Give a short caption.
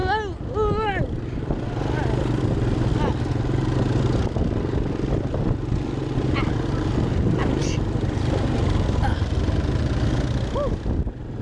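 ATV engine running steadily as the quad rides a bumpy dirt trail, with a constant rush of noise over it.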